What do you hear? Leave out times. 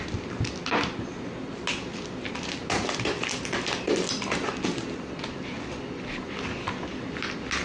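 Homemade fluffy slime, made of glue and shaving cream activated with Tide, being squeezed and stretched in the hands, giving irregular small clicks and pops.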